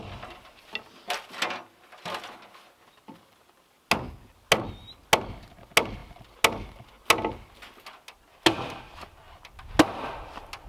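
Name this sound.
hammer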